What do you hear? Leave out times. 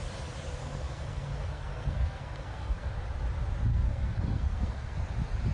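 Wind buffeting the microphone.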